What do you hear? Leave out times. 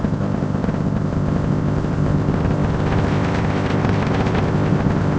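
Falcon 9 first stage's nine Merlin engines during ascent: loud, steady rocket engine noise, strongest in the low range.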